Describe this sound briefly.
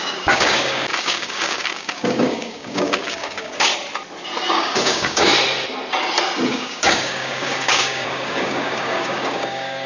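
Packing-line clatter: a handful of sharp knocks and clanks of handling.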